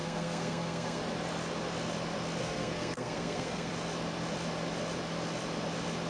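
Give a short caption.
A 2014 American Standard central air conditioner's outdoor condenser unit running: the steady rush of the condenser fan over a constant low hum.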